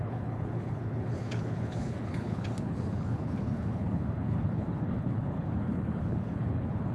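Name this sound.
engine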